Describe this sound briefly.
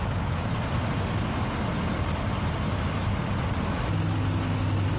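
The 6.6-litre Duramax V8 diesel of a 2005 GMC C5500 truck idling steadily, under a broad hiss.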